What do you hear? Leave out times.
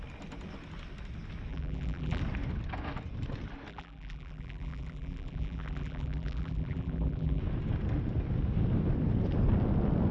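Wind rushing over the microphone and a mountain bike rattling down a rough forest singletrack, growing louder as the bike picks up speed, with scattered clicks and knocks from the trail.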